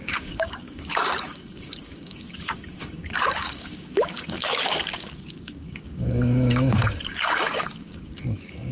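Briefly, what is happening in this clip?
Kayak paddle strokes in calm water: the blades dip in and pull out in an irregular series of small splashes, trickles and drips.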